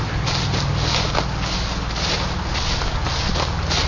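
Footsteps walking across a grass lawn: soft swishing steps, about two a second, over a low steady hum.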